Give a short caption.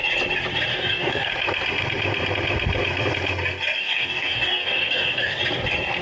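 Garden-railway locomotive running with a fast, even mechanical beat as it works against deep snow on the track.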